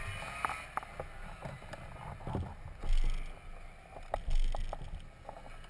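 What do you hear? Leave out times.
Shifter kart's two-stroke engine running with a steady low pitch that rises a little and wavers.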